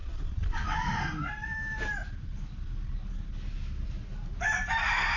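A rooster crows about a second in. Near the end, lumps of charcoal clatter as they are tipped from a basin onto a pile.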